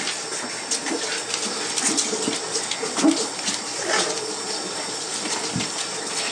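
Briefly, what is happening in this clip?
Bullmastiff puppies moving about on blanket and bedding, with scattered short whimpers and squeaks and light scuffling clicks.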